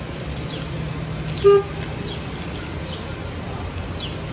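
Steady low rumble of city street traffic, with one short car-horn toot about one and a half seconds in, the loudest sound, and small birds chirping now and then.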